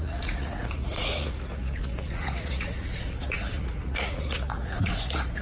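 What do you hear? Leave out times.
Eating at a table: quiet chewing and biting, with a few short knocks, over a steady low hum.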